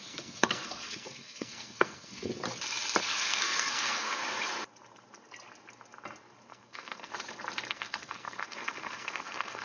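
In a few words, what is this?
cooking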